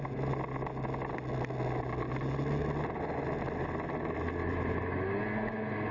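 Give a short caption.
A 1979 Kawasaki Invader 440 snowmobile's two-stroke engine running under way, its pitch dropping and climbing again several times as the throttle is eased off and opened.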